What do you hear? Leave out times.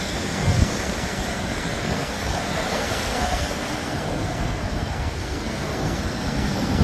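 Surf washing onto a rocky shore, with wind buffeting the microphone in gusts.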